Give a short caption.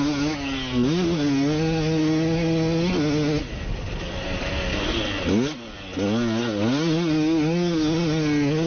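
Two-stroke enduro dirt bike engine ridden hard on a motocross track, revving up and down with the throttle.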